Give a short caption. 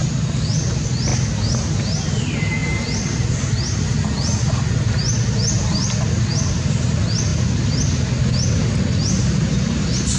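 Outdoor ambience: a steady low rumble under a high, evenly repeating chirp.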